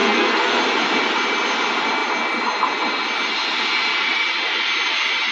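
Works train of D145 diesel locomotives and catenary-maintenance vehicles running away along the track: a steady engine and wheel noise that slowly fades.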